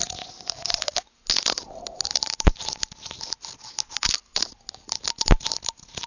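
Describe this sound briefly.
Teeth nibbling and biting on a small microphone held in the mouth, giving close, irregular crackling clicks and crunches.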